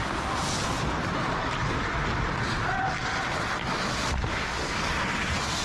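Ice hockey game sound close to the goal crease: skates scraping and carving the ice under a steady low rumble, with one sharp knock about four seconds in.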